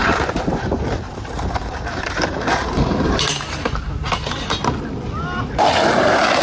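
Skateboard wheels rolling on rough asphalt, with several sharp clacks and knocks of the board on a low rail and the ground between about two and a half and four and a half seconds in, then a loud rush of noise around five and a half seconds in.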